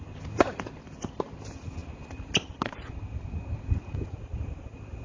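Tennis serve: the racket strikes the ball with a sharp crack about half a second in. A short rally of further ball hits and bounces on a hard court follows, about six more sharp pops spread over the next few seconds.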